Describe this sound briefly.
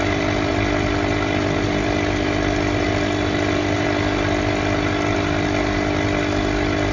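Aquarium air pump humming steadily, with air bubbling up through the water of the fishbowl.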